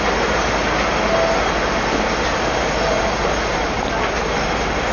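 Steady rumble and low hum aboard a Hong Kong double-decker electric tram, with road traffic going by. There is a single sharp click about four seconds in.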